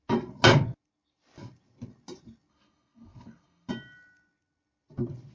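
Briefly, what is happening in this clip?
A steel circular saw blade set down and handled on a wooden workbench.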